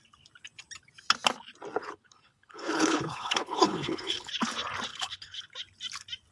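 Shallow water splashing and dripping as hands scoop through it and feet wade in it, with a longer run of splashing and pouring about two and a half to four and a half seconds in.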